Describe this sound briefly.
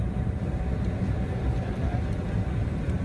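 Steady cabin noise of a CRJ900 jet airliner descending on approach: a dense low rumble of airflow and engines with a faint steady whine above it.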